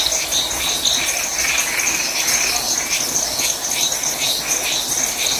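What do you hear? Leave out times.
Night chorus of crickets trilling steadily.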